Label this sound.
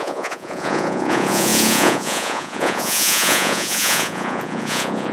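boat motor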